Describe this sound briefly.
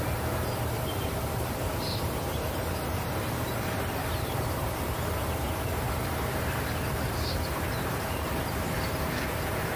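Low, steady rumble of a distant 2-10-0 steam locomotive working uphill with a loaded freight train, with a few faint bird chirps.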